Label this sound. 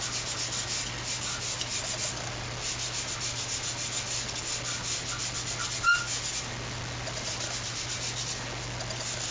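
charcoal pencil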